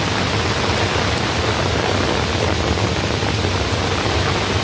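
Heavy tropical downpour: a steady, dense hiss of rain.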